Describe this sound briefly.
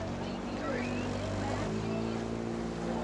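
Motorboat engine speeding up.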